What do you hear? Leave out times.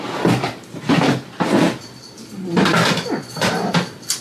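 Rummaging through stationery supplies: a string of about eight short rustles and knocks as things are handled and moved while searching for checklist stickers.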